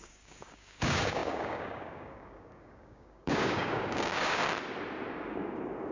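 50 mm single-shot firework shell: a loud bang about a second in, then the shell bursting with a loud bang about two and a half seconds later and another report close after it, each followed by a long rumbling echo.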